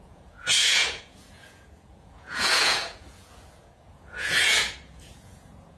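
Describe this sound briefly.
A man's hard exhales through the mouth on each goblet squat, one rising out of each rep.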